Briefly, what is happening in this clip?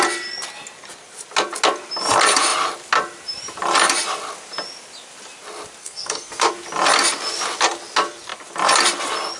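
JAP engine of a Ransomes Matador mower being cranked over by hand for a spark test. About eight pulls, each a quick clattering run of clicks from the starter and the turning engine. It does not fire or run.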